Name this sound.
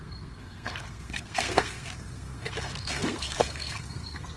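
fish splashing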